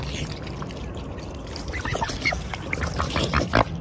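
Mute swans and cygnets dabbling their bills in shallow water as they feed, a run of quick wet slurping clicks that gets busier about halfway through, with a loud splash-click near the end.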